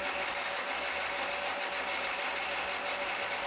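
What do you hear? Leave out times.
Countertop blender motor starting suddenly and running at a steady speed, puréeing fresh tomatoes, nuts, basil and olive oil into a thick sauce with no added water.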